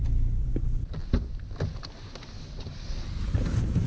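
Vehicle engine running with a steady low hum that drops away about a second in, followed by a few clicks and handling knocks inside the cab. A sharp door-latch clunk near the end as the driver's door opens.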